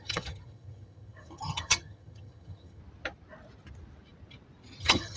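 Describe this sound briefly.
Hands refitting the oil condenser and its hoses on a Land Rover 200Tdi rocker cover: a run of plastic and rubber clicks, taps and short rustles.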